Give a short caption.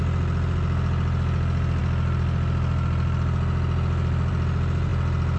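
Diesel tractor engine running at a steady speed.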